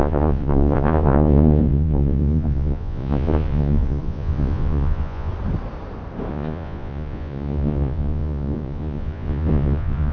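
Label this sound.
wind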